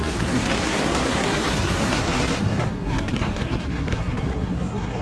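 Wind buffeting the microphone over the engine and road noise of a small truck driving along, heard from inside the cab.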